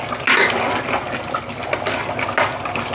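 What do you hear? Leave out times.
A metal ladle knocking against a metal cooking pot and bowl a handful of times, with liquid sloshing, as gravy is scooped out of a pot of meat curry.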